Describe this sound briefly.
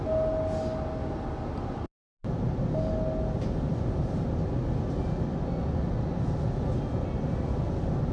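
Steady low rumble and hum of a Hanshin 5500 series electric train's on-board equipment while the train stands still, with a short faint steady tone now and then.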